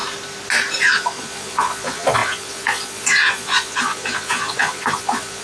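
Spoon stirring thick semolina and curd batter in a glass bowl as a little water is mixed in to thin it. Faint, irregular clicks and scrapes of the spoon against the glass, the sharpest about half a second in and just before the end.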